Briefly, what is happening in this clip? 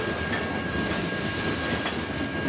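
Freight train of covered hopper grain cars rolling past: a steady rumble and clatter of steel wheels on rail, with a steady high-pitched wheel squeal throughout.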